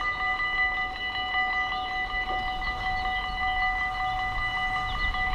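Level-crossing warning bells ringing in a quick, even repeating pattern, the signal that a train is approaching, while the half-barriers are down. A low rumble builds near the end.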